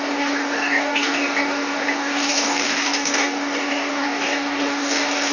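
Steady mechanical hum of laundromat machines running, with two brief, brighter hissing, rattling stretches about two and five seconds in.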